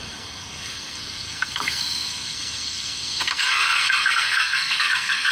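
A 2020 Shelby GT350's 5.2-litre flat-plane-crank V8 starting roughly, heard through a phone's small tinny speaker. A click comes about one and a half seconds in. Near the middle a sharp click is followed by a rapid, even sputtering rattle. It is a sputtering start, which the owner first put down to the fuel pump.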